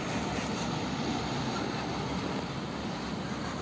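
Hino fuel tanker truck's diesel engine running as the truck drives slowly past, a steady low rumble with road noise.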